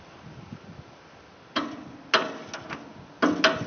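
Metal clicks and clacks from hand-adjusting the blade tension and tracking of a Woodland Mills bandsaw sawmill. Quiet at first, then two sharp clacks about one and a half seconds in, and a quick run of clicks near the end.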